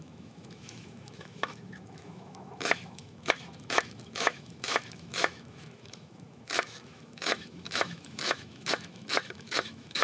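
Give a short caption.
Kitchen knife slicing an onion on a wooden cutting board.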